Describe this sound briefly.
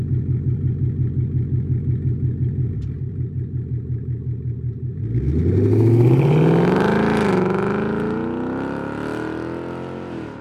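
A 2024 Ford Mustang GT's 5.0L V8 through a MagnaFlow Competition Series cat-back exhaust with quad split rear exit, in normal mode.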